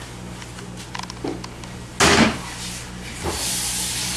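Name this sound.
kitchen tap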